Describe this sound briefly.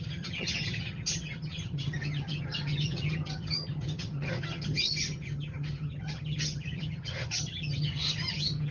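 A flock of lovebirds chirping and squawking: a dense chatter of short, shrill calls, many overlapping.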